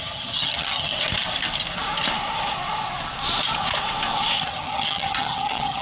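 Metal tongs clinking and scraping against iron pieces and the metal bucket as they are fished about underwater, in a string of irregular sharp clinks. A steady hum comes in about two seconds in.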